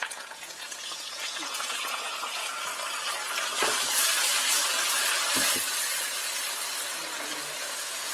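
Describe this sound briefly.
Onions and ginger-garlic paste frying in hot oil in a nonstick wok, stirred with a silicone spatula.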